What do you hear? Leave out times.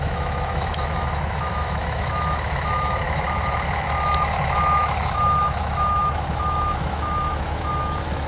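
Freightliner hi-rail dump truck engines running with a backup alarm beeping steadily.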